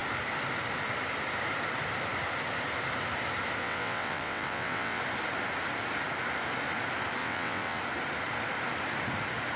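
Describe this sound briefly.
Heavy rain pouring down, a steady, even hiss of water.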